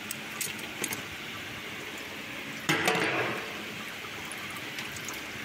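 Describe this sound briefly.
Small metallic clicks and clinks as the oil filter is worked loose by hand.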